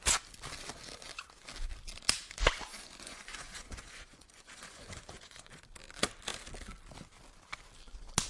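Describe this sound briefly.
Inflated latex twisting balloons being handled: a brown 260 balloon being wrapped and knotted around a yellow balloon disc, giving scattered short rubbing and tapping noises as the balloons rub against each other and the table.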